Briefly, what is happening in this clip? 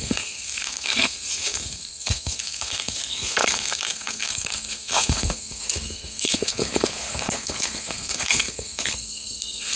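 Dry leaf litter and bamboo debris rustling and crackling, with scattered sharp knocks and snaps, as a blade digs and chops into the forest floor at the base of a bitter bamboo shoot.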